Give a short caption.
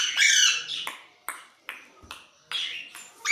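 Pet parakeets squawking: three bouts of loud, harsh screeches, two or three calls at a time, with small clicks and taps between them.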